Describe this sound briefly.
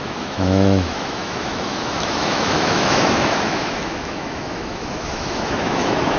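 Sea waves washing onto the shore.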